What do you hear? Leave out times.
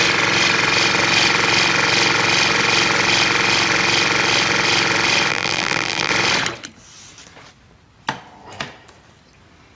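Belt-driven watchmaking machine running: a steady electric-motor hum.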